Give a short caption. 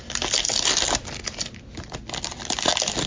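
Foil wrapper of an NFL Optic trading card pack being torn open and peeled back by hand.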